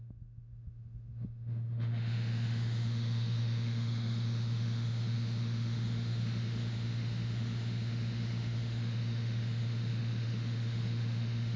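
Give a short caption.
Airliner cabin noise: a steady engine drone with a strong low hum and a hiss of rushing air.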